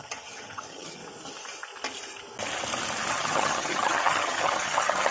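Besan batter strands (jhuri bhaja) deep-frying in a wok of hot oil: steady sizzling and bubbling crackle, much louder from about two seconds in.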